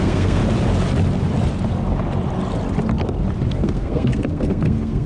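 A breaking wave's whitewash rushing past the bow of a plastic sit-on-top kayak, with wind buffeting the microphone. From about two and a half seconds in, scattered knocks and clicks sound on the kayak's hull and deck as the surf eases.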